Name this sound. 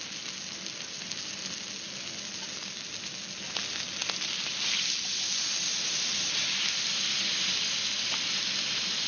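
sizzling steak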